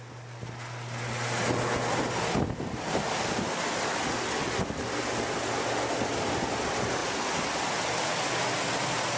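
Large drum fan, about three feet across, running: its airflow rushes over the microphone as loud, steady wind noise, with a low motor hum underneath. It grows louder over the first two seconds and then holds steady.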